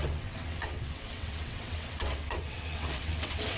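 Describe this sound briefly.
Cleaver chopping through roast duck onto a wooden chopping block: a dozen or more sharp, irregular chops. Under them runs a steady low rumble of engine noise.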